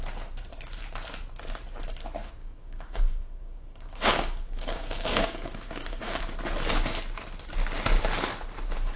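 Foil wrappers of Panini Court Kings basketball card packs being torn open and crinkled by hand: irregular crackling rustles, louder and busier from about three and a half seconds in.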